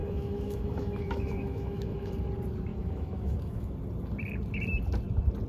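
Outdoor lakeside ambience: a few short, high bird chirps over a low rumble, with a steady distant hum that slowly drops in pitch and fades out about halfway through.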